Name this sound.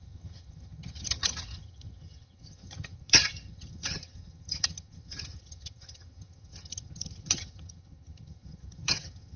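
knocks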